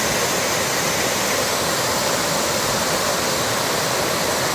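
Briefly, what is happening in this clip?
Waterfall pouring onto rocks.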